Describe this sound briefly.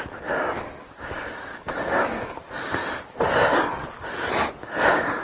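A hiker breathing hard and panting, out of breath from climbing the trail.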